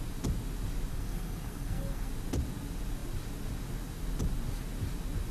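Computer mouse clicking: four single sharp clicks about two seconds apart over a faint low steady hum.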